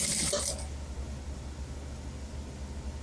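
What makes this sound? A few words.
sewing machine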